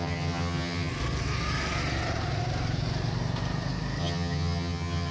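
A motor vehicle's engine passing by, its rumble swelling to a peak about halfway and then fading.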